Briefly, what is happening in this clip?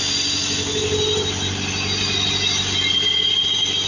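Sakai R2 three-wheel static road roller's diesel engine running as it rolls slowly past, with high steady squealing and whining from its moving parts.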